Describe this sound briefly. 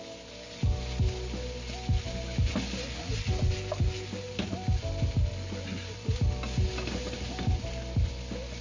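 Shrimp and ground pork sizzling as they fry in a nonstick pan, with a wooden spoon stirring and knocking against the pan again and again.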